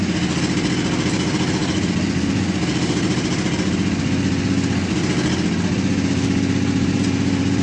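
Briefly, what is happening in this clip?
An engine runs steadily in the background, a constant low hum that holds the same pitch throughout, with a couple of faint clicks.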